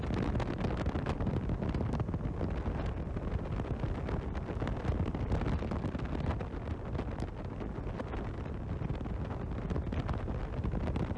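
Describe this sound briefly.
Heavy wind buffeting on the microphone over the Kymco Downtown 350i scooter's single-cylinder engine held at full throttle, accelerating hard towards its top speed.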